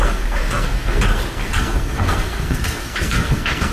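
Stationary exercise bike being pedalled: a run of light ticks and clicks, a few a second.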